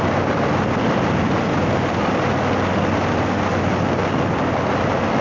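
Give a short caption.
Harley-Davidson Fat Boy's V-twin engine running at a steady cruise, heard from the rider's seat under a steady rush of wind and road noise.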